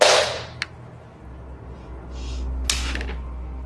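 A sharp, loud hand slap about a quarter second in, with a short noisy tail, then a second, softer slap a little before three seconds in.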